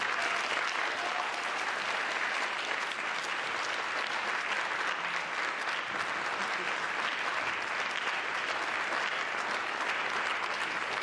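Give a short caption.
Audience applauding.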